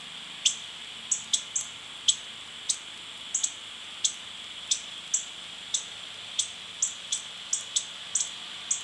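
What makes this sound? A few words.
cardinal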